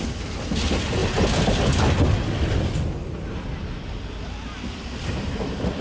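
A Meitetsu electric train running past out of view, a steady rumble of wheels on rail that swells for a couple of seconds about half a second in, mixed with wind buffeting the microphone.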